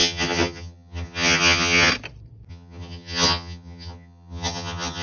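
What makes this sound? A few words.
straws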